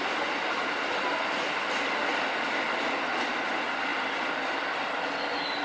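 Senseki Line 205-series electric train pulling away from an underground platform into the tunnel: a steady, even running noise of wheels and motors, heard inside the underground station.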